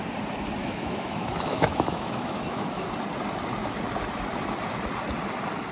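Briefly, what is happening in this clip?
Steady rush of water tumbling over small rocky cascades.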